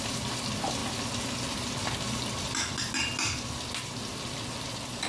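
Dried salted fish (tuyo) sizzling steadily in oil in a frying pan, while a metal spoon stirs thick porridge in a pot. About three seconds in, the spoon knocks against the pot four times in quick succession, with a few lighter clinks after.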